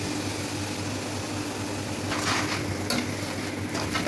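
Paratha frying in ghee on a hot flat tawa: a steady light sizzle, with a spatula scraping as it pushes the paratha around the pan, and a sharp tap about three seconds in.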